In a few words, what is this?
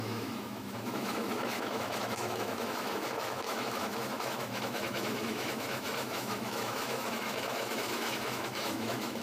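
shaving brush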